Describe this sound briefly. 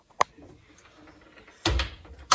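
A few light clicks.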